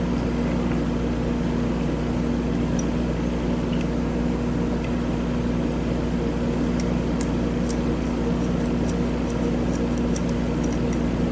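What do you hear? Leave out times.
A low steady hum under quiet room tone.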